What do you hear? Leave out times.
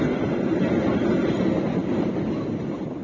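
Loud rushing rumble of a train running at speed, heard from an open carriage window as another train passes on the next track.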